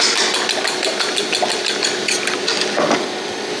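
A fork whisking eggs and milk in a ceramic bowl: quick, even clicks against the bowl, about six a second, that slow and stop about three seconds in.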